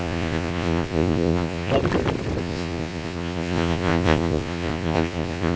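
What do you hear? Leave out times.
Kick scooter tyres rolling fast over a wet gravel road: a steady rumble full of small crackles from stones under the wheels, with wind buffeting the microphone.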